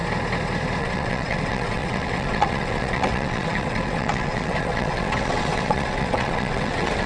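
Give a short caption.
Tow truck's engine idling steadily, with a few light clicks over it.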